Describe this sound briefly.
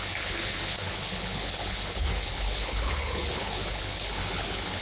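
Raw chicken-mince kababs shallow-frying in a little hot oil in a pan.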